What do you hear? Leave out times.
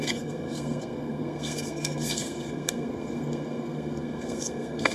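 Scissors snipping through paper in short, irregular cuts, rough-cutting a printed leaf shape.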